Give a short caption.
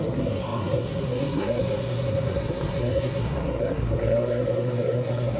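JCB tracked excavator working, its diesel engine running steadily under load, with a constant whine over a low hum as the boom and bucket dig and swing soil.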